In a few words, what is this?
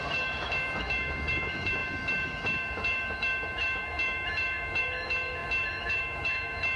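locomotive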